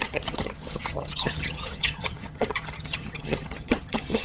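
Close-miked chewing of soy-sauce-marinated raw tiger prawn dipped in egg yolk: a run of small, irregular mouth clicks.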